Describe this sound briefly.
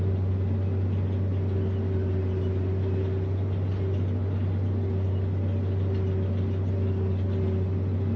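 Heavy diesel engine of earthmoving machinery running steadily: a constant low drone with an even hum above it, with no revving or change in pitch.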